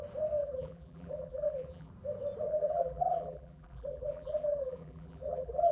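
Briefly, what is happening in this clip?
Spotted dove cooing over and over: deep, throaty phrases of arched notes following one another closely.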